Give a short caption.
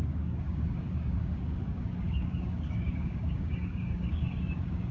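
Steady low rumble of distant road traffic. Short high bird chirps come in three brief bouts.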